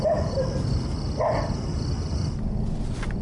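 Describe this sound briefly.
Night insects, crickets, chirping steadily.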